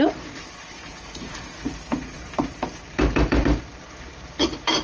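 Tomato sauce frying faintly in a pan while a wooden spoon stirs it. A little past halfway comes a quick run of about five knocks, then two more near the end.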